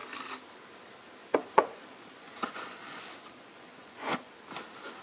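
Several short taps and knocks of handling on a kitchen counter, the loudest about four seconds in, as the camera and test glasses are set in place.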